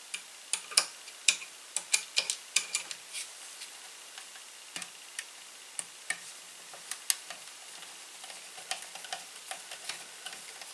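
Screwdriver threading M3 screws through the acrylic frame into the metal power supply case: irregular small clicks and taps, thickest in the first few seconds and coming again in scattered bunches.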